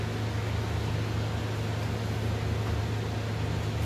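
Ultrasonic cleaner tank running, a steady low hum under an even hiss.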